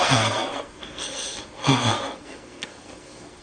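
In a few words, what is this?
breathing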